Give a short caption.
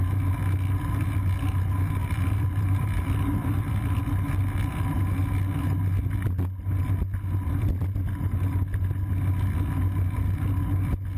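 Loud, steady rumble of wind and road vibration picked up by a seat-post-mounted GoPro Hero 2 on a moving bicycle, with a constant low drone underneath.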